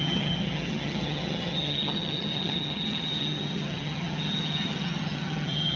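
Busy street din: motorbike and scooter engines running among a crowd, with a steady high-pitched tone over the traffic that gets louder near the end.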